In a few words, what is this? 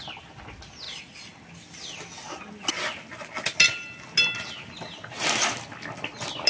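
spatula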